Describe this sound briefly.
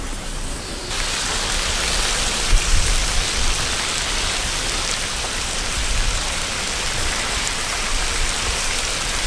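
Kidneys and onions sizzling on a hot steel disc pan.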